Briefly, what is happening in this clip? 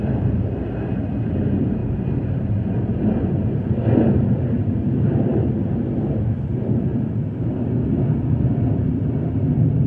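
Airbus A320's twin CFM56 turbofans at climb power after takeoff from Don Mueang, heard from the ground as the jet passes overhead: a steady dense roar that builds in loudness, with a faint high whine slowly falling in pitch.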